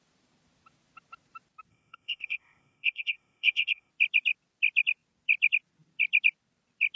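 Female common quail calling: a few soft short notes, then from about two seconds in, loud clusters of two or three quick, sharp high notes repeated roughly every two-thirds of a second.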